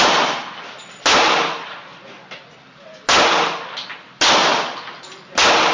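Glock 20 pistol firing 10mm Auto 180-grain factory rounds. Five shots, one to two seconds apart, each a sharp report with a short tail of echo.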